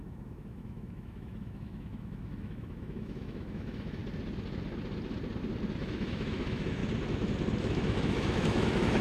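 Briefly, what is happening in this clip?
Rebuilt Bulleid light Pacific steam locomotive, 34046 Braunton, working hard as it approaches and passes at speed with its coaches.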